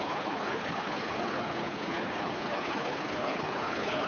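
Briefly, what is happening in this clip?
Busy city street ambience: steady traffic noise with passers-by talking indistinctly.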